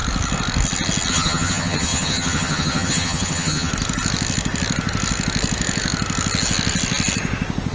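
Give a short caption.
Spinning reel on a feeder rod being cranked steadily while a hooked fish is played: a fast, even whirr of the reel's gears that swells and fades in time with each turn of the handle.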